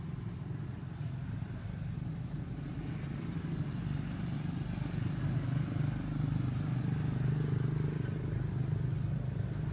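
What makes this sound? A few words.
vehicle engine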